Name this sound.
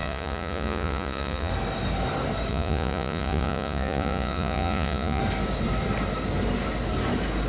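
freight train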